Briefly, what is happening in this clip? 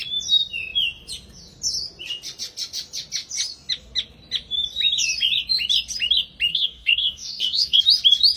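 A caged wambi mini songbird singing almost without a break: fast, varied phrases of high chirps, whistled notes and rattling trills, with a few short pauses.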